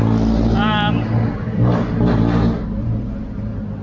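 A motor vehicle engine running with a steady low hum, easing off a little in the last second.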